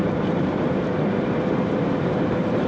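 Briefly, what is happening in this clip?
Hot tub's motor running steadily: a constant hum over an even rushing noise.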